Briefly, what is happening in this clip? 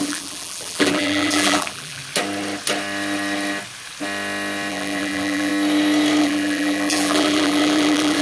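Metal spatula stirring and scraping sliced onions and fried potatoes in hot oil in a kadai, with clicks of the spatula on the pan and a light sizzle.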